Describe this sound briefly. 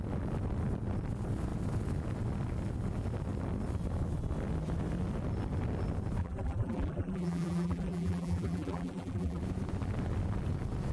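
DJI Phantom quadcopter's motors and propellers buzzing steadily in flight, recorded on board by the GoPro carried on the drone, the pitch shifting up and down a little now and then, with wind rushing over the microphone.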